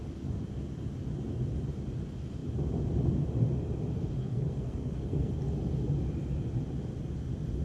Sound effects > Natural elements and explosions
THUN-Samsung Galaxy Smartphone, CU Thunder, Big, Rumble Nicholas Judy TDC
Big thunder rumbles.
Phone-recording, rumble